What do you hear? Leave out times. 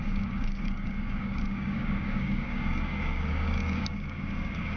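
Motorcycle engine running at road speed under a steady rush of wind, heard from a camera mounted on the bike.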